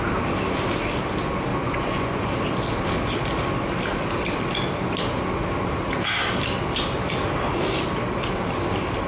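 Eating a scallop on the half shell by hand: scattered small clicks and wet mouth sounds as the meat is pried from the shell and bitten, with one louder, sharper burst about five and a half seconds in, over a steady background hiss.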